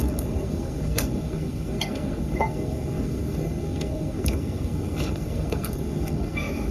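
Scattered faint clicks and light taps of kitchen handling over a steady low room hum.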